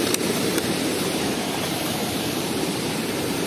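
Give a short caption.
Water rushing steadily through an open weir sluice gate, a constant roar, with a few faint clicks over it.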